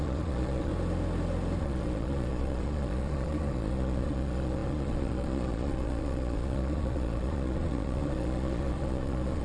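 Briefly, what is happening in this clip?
A single-engine Diamond trainer's piston engine and propeller running steadily at takeoff and climb power as the plane lifts off and climbs out. The result is a constant, unchanging drone heard from inside the cockpit.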